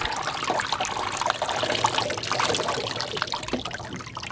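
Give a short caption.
A steady stream of water wrung from wet clothes by a laundry wringer, pouring off its tray and splashing into a tub of water. There is a lot of water.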